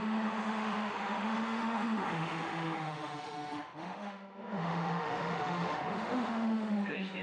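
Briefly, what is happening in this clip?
Renault Clio hillclimb race car's four-cylinder engine at full throttle, revving up through the gears. Each time the pitch climbs, it drops back as the driver shifts up, over several passes.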